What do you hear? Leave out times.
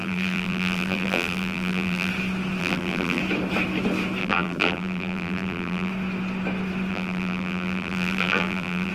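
A metal ladle scraping and knocking against a steel wok as noodles and vegetables are stir-fried.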